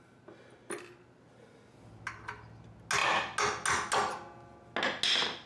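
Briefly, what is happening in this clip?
Hammer blows on a steel center punch marking the kickstand's rivet heads.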